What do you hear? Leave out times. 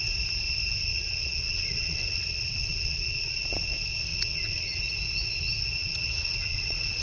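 Insects keep up a steady, high-pitched drone of unbroken tones, over a faint low rumble.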